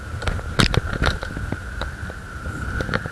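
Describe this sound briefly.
Bicycle-mounted action camera jolting over rough pavement and kerb edges.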